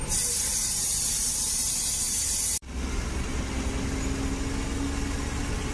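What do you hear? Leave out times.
Bus engine running and road noise as the bus drives along.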